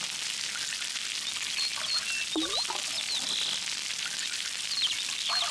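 Nature-sound track of steady running water with short high bird chirps and a sharp falling plop about two and a half seconds in, the pattern repeating as a loop.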